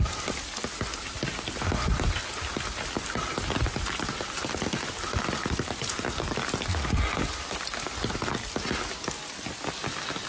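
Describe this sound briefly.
Rain pattering on leaves: a dense, irregular spatter of small drops with no letup, broken by a few dull thumps of footsteps on wet leaf litter.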